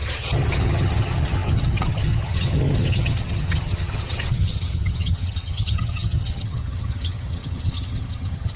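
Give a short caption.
Sausages sizzling as they fry in a black pan over a wood fire, with a few sharp clicks as they are turned with a spatula. A low rumble comes and goes underneath.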